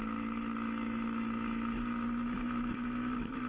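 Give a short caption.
SSR 110 pit bike's single-cylinder four-stroke engine running steadily as the bike rides along.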